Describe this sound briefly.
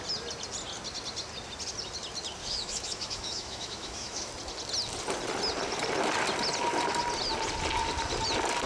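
Small birds chirping, a quick run of short high notes again and again.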